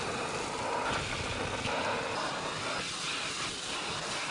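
Backpack vacuum cleaner running with a steady hissing rush as its crevice nozzle sucks dirt off a truck cab's floor mat; the rush changes tone about three seconds in.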